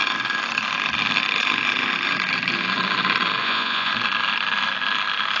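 Hornby Dublo three-rail N2 tank engine's motor and gears running on the track with a steady whirring whine, starting abruptly at the beginning as power is applied. The engine is running poorly, barely moving round the loop.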